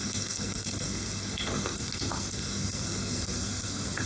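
Cumin seeds sizzling and spluttering in hot oil and melted butter in a pan: a steady hiss with sharp crackles and pops, which grow sparse after about two seconds.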